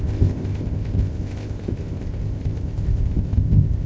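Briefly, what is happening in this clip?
Rain hitting a moving car's windshield and body, heard inside the cabin as many small ticks of drops over an even hiss of tyres on the wet road and a steady low rumble of the car.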